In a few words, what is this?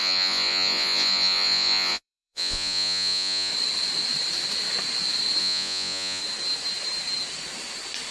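rain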